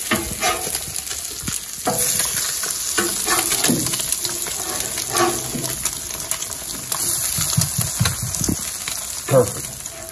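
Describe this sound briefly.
Eggs frying in bacon grease on a Blackstone steel griddle top, a steady sizzle. Over it, a metal spatula scrapes and clicks against the griddle surface as it slides under the eggs and flips them.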